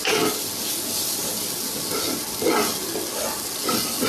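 Onion, pea and spice masala sizzling in a kadhai as a spatula stirs it, with a few louder scrapes of the spatula in the pan. The masala is fried through.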